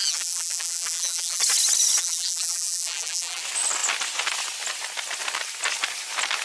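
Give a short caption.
Outdoor noise.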